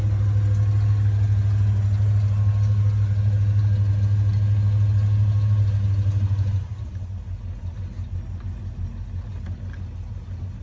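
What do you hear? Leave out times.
Carburetted Ford Windsor 351 (5.8 L) V8 marine engine running at a steady, higher speed.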